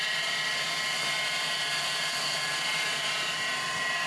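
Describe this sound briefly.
Horizontal wooden screw machine running with a steady motor whine.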